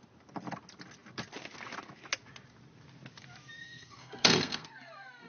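A door being unlocked and opened: a string of clicks and knocks from the key and latch, then a loud thump about four and a half seconds in, followed by a drawn-out squeak that falls in pitch.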